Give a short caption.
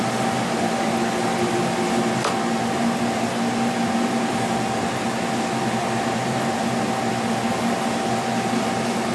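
Steady machine hum with a constant high whine over an even hiss, unchanging throughout.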